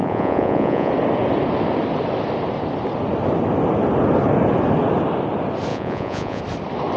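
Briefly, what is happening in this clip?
Wind buffeting the microphone over the steady wash of surf breaking on a flat sand beach, swelling and easing.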